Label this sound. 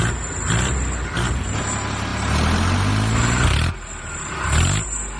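engine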